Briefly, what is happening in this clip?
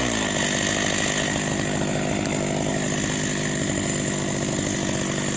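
Two-stroke chainsaw sawing the back cut of a birch trunk, its engine note dipping and recovering over and over as the chain bites into the wood.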